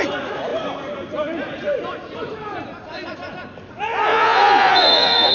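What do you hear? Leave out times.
Footballers shouting to one another across the pitch.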